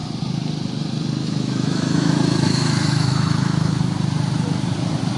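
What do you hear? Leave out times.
A motor vehicle passing.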